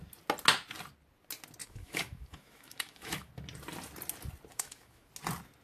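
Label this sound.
slime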